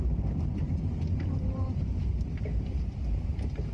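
Steady low rumble of a moving vehicle on a rough road: engine and tyre noise.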